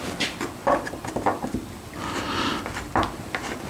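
Screwdriver tip clicking and scraping against old rusted screw heads in an aluminium window drip rail. There are scattered light clicks and taps, with a short scratchy noise around the middle.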